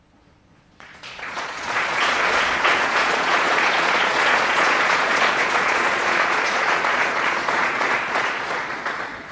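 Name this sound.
applause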